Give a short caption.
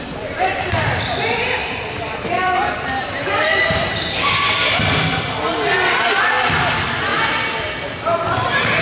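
Volleyball rally: the ball slapping off players' hands and thudding on the floor, with players and spectators shouting and cheering.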